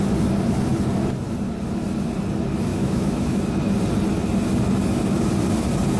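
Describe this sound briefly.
Running noise heard inside an electric passenger train travelling along the line: a steady low hum and rumble of the train's running gear on the rails.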